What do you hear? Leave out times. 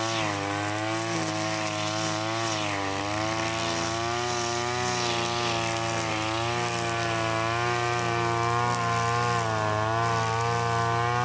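Vintage Stihl FS 90 AV brushcutter engine running at high speed while its trimmer line cuts grass, its pitch wavering up and down as the load changes.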